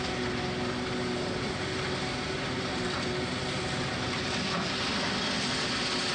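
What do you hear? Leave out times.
Hitachi 670 LCH demolition excavator running steadily: a loud engine drone with a constant pitched hum.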